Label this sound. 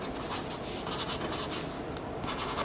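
pen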